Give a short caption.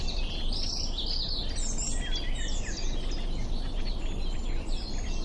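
Common nightingale singing.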